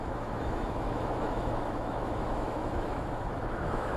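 Touring motorcycle cruising at highway speed: wind rush over the microphone with tyre noise and a steady low engine drone. Near the end there is a brief whoosh as an oncoming car passes.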